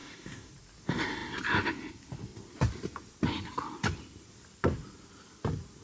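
Footsteps: a series of about six sharp steps, roughly two-thirds of a second apart, starting about halfway in, after a short rustle of noise about a second in.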